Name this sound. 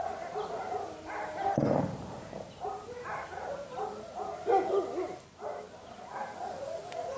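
dog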